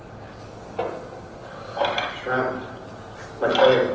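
Serving spoon and dishes clinking at a dinner table in a film soundtrack, heard through a hall's loudspeakers: a few separate clinks at about one, two and three and a half seconds in.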